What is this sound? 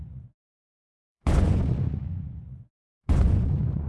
Sound effects > Natural elements and explosions
custom explosion detonation impact sound heavens feel 12082025
sounds of small detonating explosion sounds can be used when big hulking giants grab a huge building ripped apart.
fate, action, grenade, bomb, boom, anime, catastrophic, cannon, military, artillery, detonate, explosive, staynight, howitzer, projectile, mine, explosion, conflict, war, shot, attack, cataclysm, detonation, bam, big